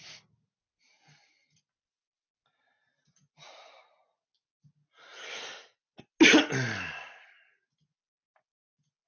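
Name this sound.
sigh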